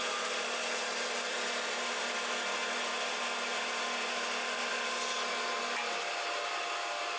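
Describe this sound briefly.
Bandsaw running and cutting into a block of wood: a steady machine hum with hiss and a few steady tones.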